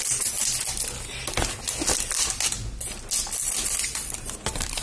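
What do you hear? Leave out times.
Wrappers of 1993-94 Topps Premier hockey card packs being torn open and crinkled by hand, in irregular runs of sharp crackling with short pauses between.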